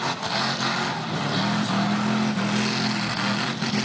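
Mud racing truck's engine running hard, a steady engine tone that grows stronger about one and a half seconds in, over a dense wash of noise.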